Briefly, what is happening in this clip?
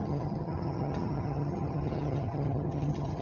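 Steady engine and tyre rumble of a car driving on a highway, heard from inside the cabin, with a few short clicks and several brief higher hisses over it.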